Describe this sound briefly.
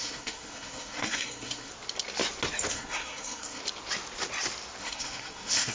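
A small long-haired dog panting as it runs about, with many short, irregular clicks and scuffs.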